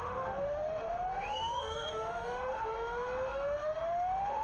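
Siren wailing, its pitch rising slowly over a couple of seconds at a time and turning to fall near the end, with more than one wail overlapping.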